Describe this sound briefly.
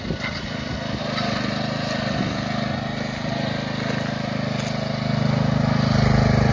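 Small Kohler petrol engine of a Chargeur-Plus Sphinx mini digger running steadily under load.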